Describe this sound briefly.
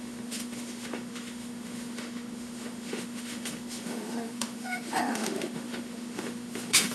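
Puppies playing: scattered light clicks and scuffles of paws on a hard floor.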